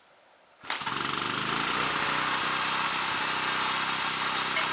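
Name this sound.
petrol engine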